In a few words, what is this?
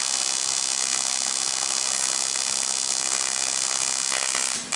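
welding arc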